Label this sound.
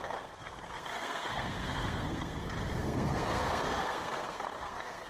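wind noise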